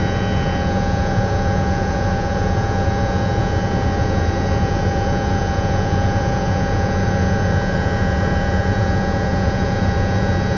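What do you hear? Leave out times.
Cabin noise of an Alouette III (IAR-316B) helicopter in cruise flight: the Turbomeca Artouste turboshaft's steady whine, made of several high tones, over a constant low drone.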